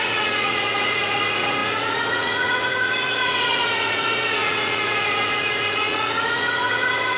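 Electric power tool cutting wood: a steady motor whine whose pitch sags and comes back up every couple of seconds as the tool takes and sheds load.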